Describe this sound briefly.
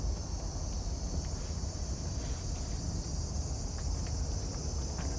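Steady high-pitched chorus of summer insects, unbroken throughout, over a low rumble.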